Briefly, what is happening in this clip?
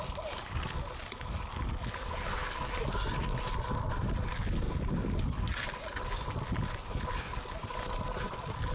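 Giant Trance full-suspension mountain bike climbing over rock and dirt, its tyres and frame giving many short knocks and rattles, while wind buffets the bike-mounted camera's microphone in low rumbling gusts. A faint steady whine runs underneath.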